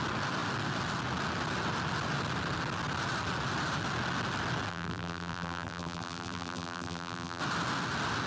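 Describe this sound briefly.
Hurricane wind and heavy surf: a loud, steady, dense noise that holds an even level throughout with no let-up.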